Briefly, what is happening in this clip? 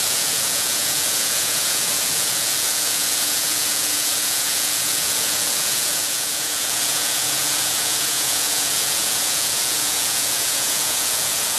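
Rigid PE/PP plastic washing line running.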